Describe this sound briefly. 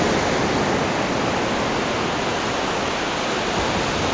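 Ocean waves breaking and washing in.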